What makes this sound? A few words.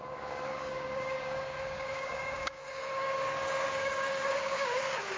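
RC boat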